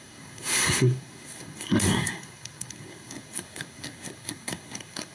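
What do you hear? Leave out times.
Light metal clicks, clinks and scrapes as a brass Schlage Everest lock cylinder is handled and taken apart with small tools.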